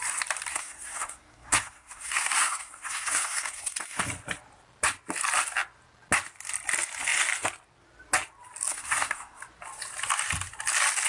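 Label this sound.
banana stem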